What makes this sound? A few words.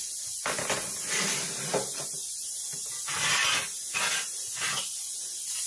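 wiping metal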